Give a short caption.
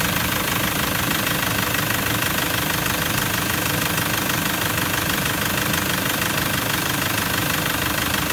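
Toyota Prado 150 engine idling steadily, heard from beneath the vehicle. It is running with the A750F five-speed automatic being cycled through the gears to warm the transmission oil toward about 40 °C for setting the oil level.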